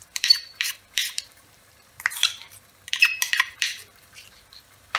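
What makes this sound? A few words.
glassware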